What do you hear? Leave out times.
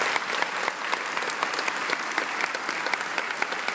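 Large audience applauding, many hands clapping together.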